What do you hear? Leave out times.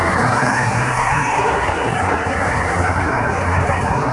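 New Holland combine harvester running as it cuts wheat: a steady low engine hum under the rush of the header and threshing gear.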